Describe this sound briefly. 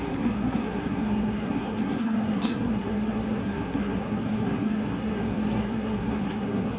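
Steady low mechanical hum running unchanged.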